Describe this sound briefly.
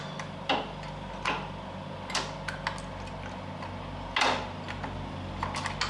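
Ferguson TED20 tractor gear lever being worked by hand through the gears, the selector clicking and clunking irregularly as each gear engages, over a steady low hum. The freshly reassembled lever is selecting all the gears cleanly.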